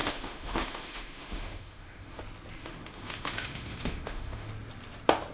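Cardboard trading-card box being opened by hand: plastic wrap crinkling, and the lid and inner box scraping and tapping, with one sharper knock near the end.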